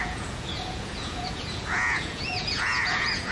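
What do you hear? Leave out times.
House crow cawing over and over in quick runs of short caws.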